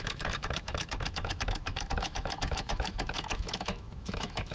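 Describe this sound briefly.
Hydraulic trolley jack being pumped by its long handle, lifting a car: a fast run of metallic clicks and clacks.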